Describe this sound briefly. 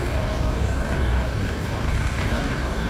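Outdoor street ambience: a steady low rumble of traffic with indistinct voices of people in the background.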